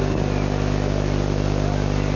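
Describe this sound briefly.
A steady low electrical mains hum, with several stacked tones, sits over faint hiss.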